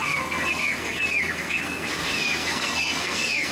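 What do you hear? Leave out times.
Birds chirping and singing.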